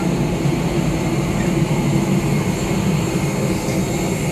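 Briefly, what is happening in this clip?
Steady drone of aircraft and ramp machinery at the gate, heard from the jet bridge beside the airliner's fuselage.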